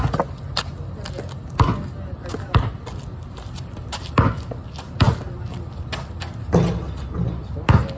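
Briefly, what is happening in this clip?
A basketball bouncing on asphalt, about nine sharp slaps at uneven intervals as it is dribbled and shot.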